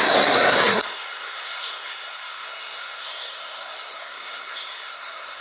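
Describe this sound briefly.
Rumbling ride noise inside a moving vehicle, with a steady high whine and a lower whine falling in pitch.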